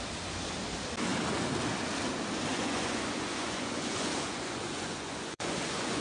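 Sea surf breaking at the shore and washing in as foam, a steady rush that swells louder about one and a half seconds in. It breaks off for an instant just after six seconds and drops away suddenly near the end.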